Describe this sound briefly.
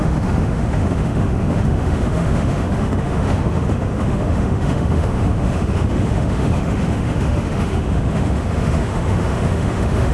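Steady wind and road noise on a moving motorbike, the wind buffeting the action camera's microphone over the bike's running engine.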